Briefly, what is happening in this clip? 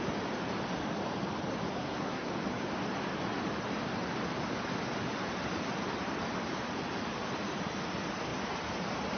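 Flowing river water, a steady rushing hiss with no breaks.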